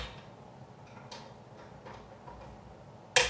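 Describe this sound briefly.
Click-type torque wrench clicking as it reaches its 60 in-lb setting.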